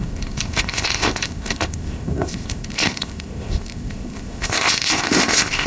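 Light clicks and rustles of trading cards being handled, a sharp crackle about two and a half seconds in, then the foil wrapper of a Pokémon Fusion Strike booster pack crinkling as it is gripped and torn open near the end.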